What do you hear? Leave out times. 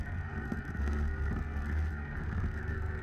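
Rotax Max 125cc single-cylinder two-stroke kart engine running hard at racing speed, heard on board. Its pitch rises on the straights and drops when the driver lifts off for corners, over a constant low rumble.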